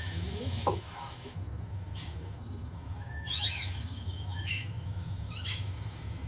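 A steady high-pitched insect drone that sets in about one and a half seconds in, with a few short bird chirps over it and a low steady hum underneath.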